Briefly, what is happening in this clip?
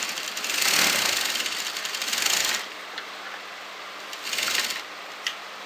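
Sewing machine stitching fabric in stops and starts.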